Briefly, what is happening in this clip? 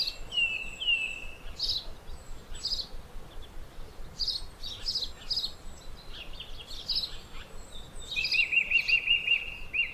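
Birds chirping and singing: many short, high chirps one after another, with a few brief trills now and then.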